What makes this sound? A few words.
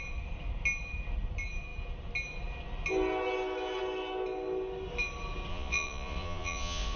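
freight train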